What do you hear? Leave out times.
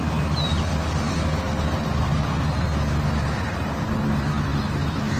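Steady hum of road traffic on an elevated highway.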